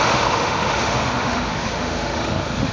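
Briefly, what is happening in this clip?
Eurocopter EC135 air-ambulance helicopter flying in to land.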